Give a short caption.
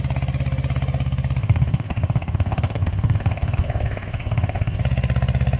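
Mahindra Jivo 305 mini tractor's diesel engine running steadily while driving a Shaktiman rotavator that tills the soil.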